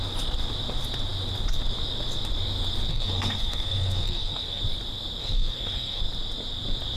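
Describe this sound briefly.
Crickets chirping in a steady, high chorus, with an uneven low rumble underneath and a few faint scattered clicks.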